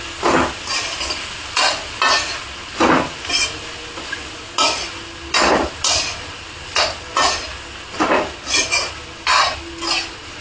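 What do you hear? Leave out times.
A spatula stirring okra and onions in a metal kadhai.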